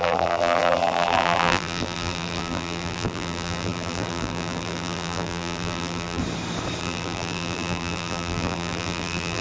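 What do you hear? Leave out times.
F-35C jet engines at high power.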